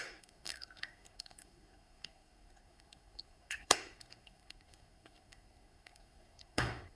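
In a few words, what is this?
egg cracking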